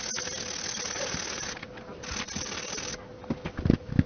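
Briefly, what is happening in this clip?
Scrubbing the freshly soldered trace repair on a TV power-supply circuit board clean, with spells of loud, steady hiss that start and stop suddenly.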